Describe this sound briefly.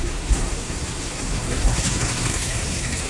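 Bus engine and road noise heard from inside the cabin: a steady low rumble with a hiss of wind and tyres.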